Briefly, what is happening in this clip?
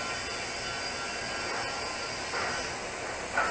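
TIG welding arc hissing steadily while filler rod is fed into the pipe weld.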